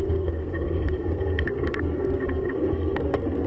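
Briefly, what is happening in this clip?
Bicycle riding along a tarmac path: wind buffeting the bike-mounted camera's microphone, with tyre rumble and frequent small rattles and clicks from the bike.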